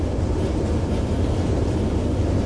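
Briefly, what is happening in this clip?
Inside the cab of an EMD F59PH diesel locomotive under way: a steady low drone from the locomotive, with wheels clicking over the rail joints and a few sharp clicks.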